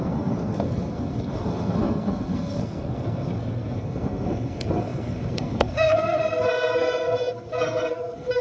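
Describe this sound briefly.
Wind and tyre noise from a bicycle riding fast over a wet, muddy track, with a couple of sharp clicks.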